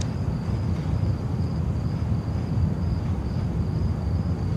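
Crickets chirping in a steady high trill, over a low background rumble.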